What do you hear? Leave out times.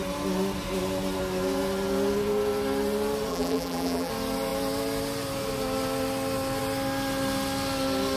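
Sport motorcycle engines droning at highway speed, heard from inside a moving car over road noise.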